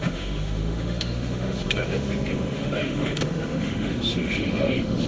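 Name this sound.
car engine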